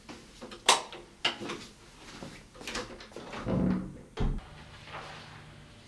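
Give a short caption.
Doors being opened and shut by hand.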